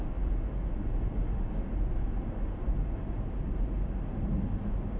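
Steady low rumble of a car cruising at highway speed, heard from inside the cabin: tyre, road and engine noise.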